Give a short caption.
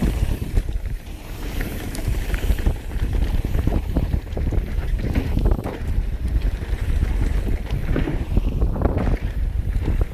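Mountain bike ridden fast down a dirt trail: tyres rolling over dirt and frequent short rattles and clacks from the bike, under heavy wind buffeting on the microphone.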